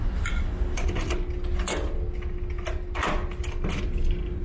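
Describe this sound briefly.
A key jingling and clicking in a ferry cabin door lock as it is fitted and turned, ending in a louder clunk as the lock opens. A steady low rumble of the ship's engines runs underneath.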